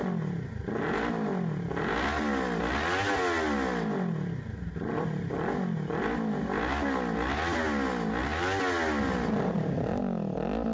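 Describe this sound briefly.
Kawasaki Ninja 400's parallel-twin engine, breathing through a DRIFT XAUST slip-on exhaust, revved over and over in neutral: quick throttle blips, each rising and falling in pitch, one after another with little idle between.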